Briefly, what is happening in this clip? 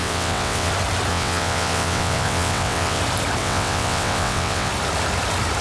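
A muddy river swollen by rain, rushing steadily over its rocky bed in a continuous, even rush of water.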